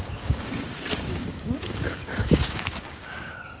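Rustling and irregular knocks and thumps of handling and movement as a person in a leafy camouflage suit moves while holding a shot wild turkey.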